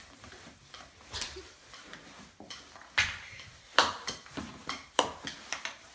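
Rustling and scattered sharp clicks and knocks as a hand puppet is shoved across a pool table's felt among the balls. The three sharpest clicks come about three, four and five seconds in.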